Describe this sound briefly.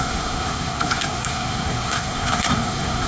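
Scattered light clicks and taps of small styrene sheet pieces being handled and set down on a cutting mat, about a dozen.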